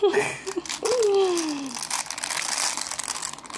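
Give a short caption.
Crinkly pages of a soft cloth baby book rustling and crackling as a baby grabs and handles them.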